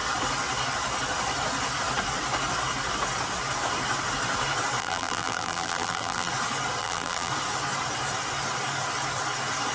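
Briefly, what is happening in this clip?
Steady mechanical hum of a running machine.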